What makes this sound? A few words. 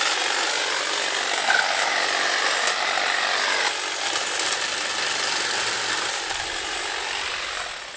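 power saw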